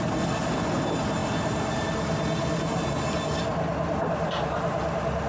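Band sawmill blade cutting through a mahogany log: a steady rasping hiss of the cut over the mill's running drive. The hiss stops a little under three and a half seconds in as the blade clears the log, while the mill keeps running.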